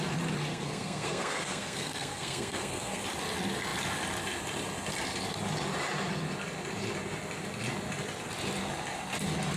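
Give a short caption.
Battery-powered plastic toy trains and playset: a small motor whirring on and off, with scattered sharp plastic clacks as the pieces are moved.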